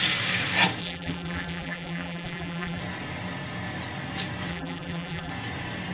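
An electric fan running steadily with a low motor hum and a broad whir, with a brief knock about a second in.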